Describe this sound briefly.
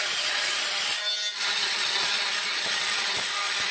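Oscillating multi-tool with a 1.7 mm diamond grout-removal blade grinding out old grout between floor tiles: a steady pitched grinding.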